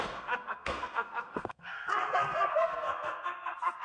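Men laughing loudly, breaking in suddenly at the start.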